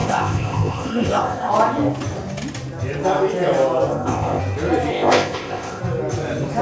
Rüttenscheid, Essen, Deutschland - ampütte
ampütte, rüttenscheider str. 42, 45128 essen
17 May 2010, 22:42